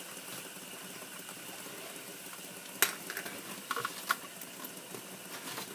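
Two plastic fidget spinners whirring faintly on their ball bearings as they slow down on a tabletop, with a few sharp clicks about three to four seconds in.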